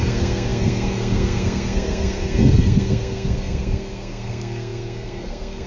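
A steady low mechanical hum, like a motor or engine running, with low rumbling bumps from the phone being carried on foot, the clearest about three seconds in.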